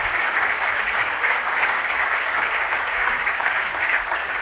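A large audience applauding, many people clapping at once in a steady, even wash of claps.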